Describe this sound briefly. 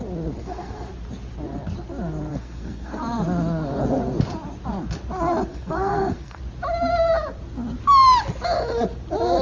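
Four-week-old Weimaraner puppies whimpering and whining: short high cries, many falling in pitch.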